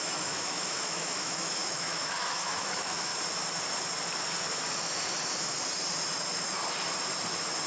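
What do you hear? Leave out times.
Steady, high-pitched chorus of insects.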